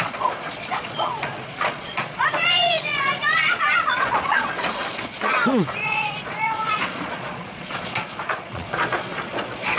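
Children's high voices shouting and squealing over one another while riding bumper cars, with scattered knocks between the calls.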